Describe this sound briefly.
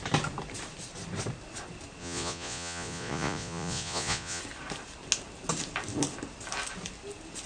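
Origami paper being folded and creased by hand: faint, irregular crinkles and light ticks as the flaps are folded to the centre crease and pressed flat.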